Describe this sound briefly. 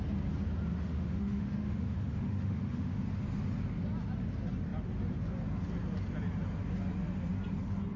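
Armoured military vehicles driving past on a road, their heavy diesel engines running loudly and steadily in a deep, low drone.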